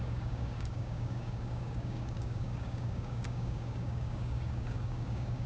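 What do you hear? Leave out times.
A steady low hum, with faint, scattered small clicks and rustles from fingers handling a phone's circuit board at the power button.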